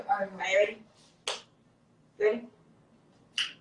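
A woman's singing voice trails off over the first second. Then three short sounds follow about a second apart: a sharp click, a brief vocal sound, and another sharp click.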